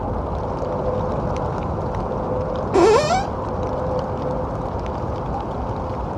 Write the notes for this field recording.
singing tree in a wind. the first part is recorded with small omni mics, the second part with LOM geophone